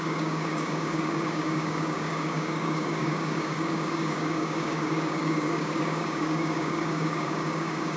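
A small motor running steadily: a constant low hum with a hiss over it.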